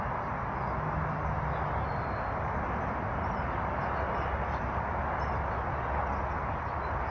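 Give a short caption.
Steady outdoor rushing noise, with faint, short, high-pitched calls of small birds scattered throughout.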